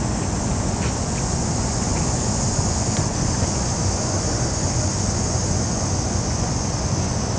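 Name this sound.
insect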